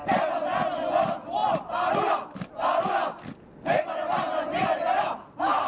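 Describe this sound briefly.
A squad of military cadets shouting a rhythmic group chant (yel-yel) in unison, loud and forceful.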